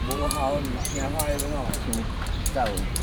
青年公園, Taipei City - playing chess
in the Park, A group of old people are playing chess, birds sound, traffic sound